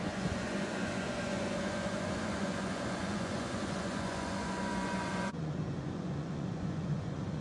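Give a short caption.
Class 377 Electrostar electric trains: one rolls out past the platform with loud rushing wheel-and-rail noise and a whine rising slightly in pitch.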